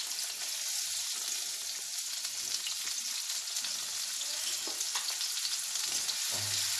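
Finely chopped onion sizzling steadily in hot ghee, freshly added for a tadka.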